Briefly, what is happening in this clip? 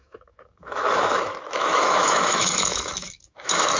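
Loose plastic LEGO pieces poured from a cardboard box onto a tabletop.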